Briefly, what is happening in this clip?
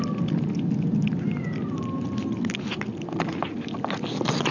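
Several cats eating fish, right next to a close microphone: wet chewing and smacking with dense, irregular crunchy clicks. A few short, high, falling mews come in here and there.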